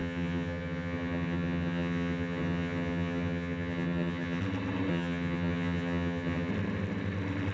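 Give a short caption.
DJI Flamewheel F450 quadcopter's electric motors and propellers buzzing steadily in flight, heard loud and close from the camera mounted on it. The pitch steps a few times.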